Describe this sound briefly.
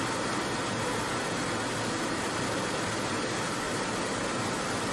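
MiG-31BM interceptor's twin D-30F6 jet engines and rushing air, heard from inside the cockpit during takeoff and climb: a loud, steady roar.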